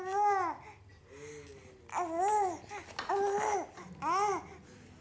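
A baby babbling: about five drawn-out coos and squeals, each rising then falling in pitch, the first the longest.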